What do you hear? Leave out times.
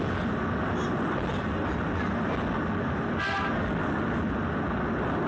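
Steady running noise of a small diesel locomotive hauling a sightseeing train, engine drone and wheels on rails, echoing in a tunnel as it leaves.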